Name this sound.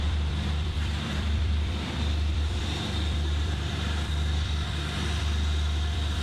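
steam locomotive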